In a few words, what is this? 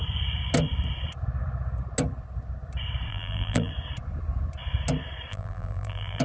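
antenna tuner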